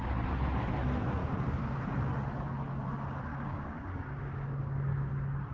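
Steady rushing wind and road noise from a scooter in motion, over a low, steady hum.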